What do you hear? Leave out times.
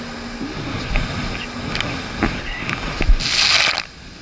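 A jet ski's engine running at speed over choppy water, its pitch stepping up and down as the throttle changes, with the hull knocking and slapping on the chop. Three loud rushing bursts of spray and wind break through.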